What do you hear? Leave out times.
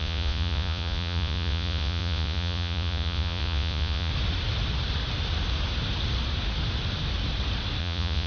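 Steady wind noise on an outdoor nest-camera microphone: a low rumble under an even hiss, with no calls, knocks or other distinct sounds.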